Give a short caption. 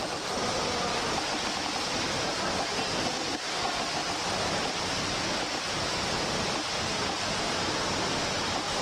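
Steady rush of splashing water from swimmers doing laps in an indoor pool.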